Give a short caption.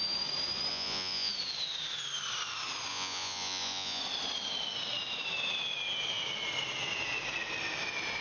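Jet dragster's turbine engine running with a loud, steady high-pitched whine.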